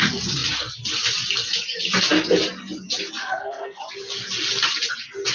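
Water poured from a hand dipper over a person's head and body, splashing onto the floor in several pours with short breaks between them.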